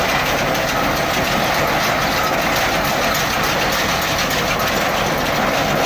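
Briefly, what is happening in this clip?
Tractor engine running steadily while the tractor-driven garlic harvesting machine it powers clatters continuously.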